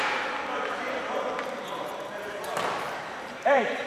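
Players' voices echoing in a gymnasium, with a sharp knock on the hard floor right at the start and another about three seconds in. A loud man's voice close by breaks in near the end.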